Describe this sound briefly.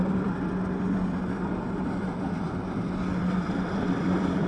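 Jet ski engine running steadily under throttle, driving the water jet that feeds the flyboard, its tone held at one even pitch throughout.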